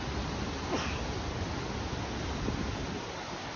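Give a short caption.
Rhine Falls: white water of a wide river waterfall pouring over rocks close by, a loud, dense, steady rush whose tone changes abruptly several times.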